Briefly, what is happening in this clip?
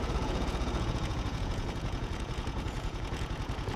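Motorcycle engine running as the bike is ridden along a road, with wind rushing over the microphone.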